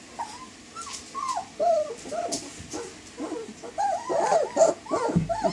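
German Shepherd puppies, 19 days old, whining and whimpering in short cries that rise and fall in pitch, the puppies crying for their mother. The cries are sparse at first, then come thick, overlapping and louder from about four seconds in. There is a low thump near the end.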